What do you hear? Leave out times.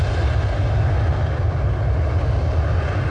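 McDonnell Douglas MD-83 jetliner's rear-mounted Pratt & Whitney JT8D turbofans spooling up to takeoff power.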